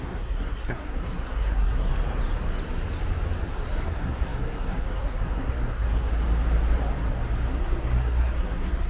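Outdoor ambience: a steady low rumble that swells and eases, with faint bird chirps in the middle.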